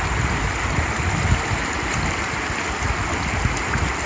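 River water running over rocks in a shallow riffle: a steady rushing.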